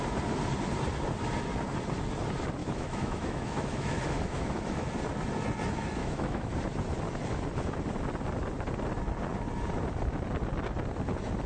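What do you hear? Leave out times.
Passenger train running at speed, heard from on board: a steady rumble of wheels on rail mixed with wind rush on the microphone.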